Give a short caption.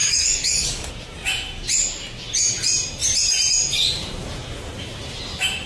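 A roomful of caged finches and lovebirds chirping and calling at once, many short high calls overlapping, with wings fluttering now and then.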